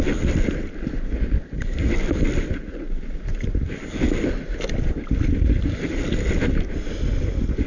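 Wind buffeting the microphone over sea water sloshing against an outrigger boat, a gusty low rumble with a hissing surge every second or two.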